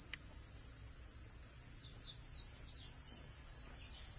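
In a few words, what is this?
insects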